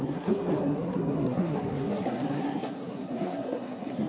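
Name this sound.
snowboard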